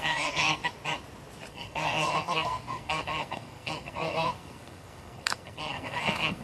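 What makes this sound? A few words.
goose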